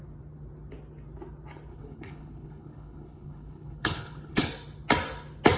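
Wooden toy mallet hammering the pegs of a toddler's wooden toy tool box: a few faint taps, then four sharp knocks about half a second apart near the end.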